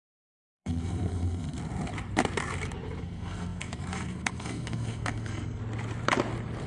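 Silence for about a second, then skateboard wheels rolling over asphalt, with several sharp clacks of the board hitting the ground.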